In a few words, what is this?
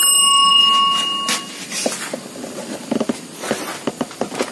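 metal ring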